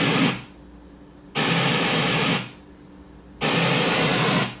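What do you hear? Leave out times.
Pioneer VSX-832 receiver's Full Auto MCACC calibration test signal played through the speakers.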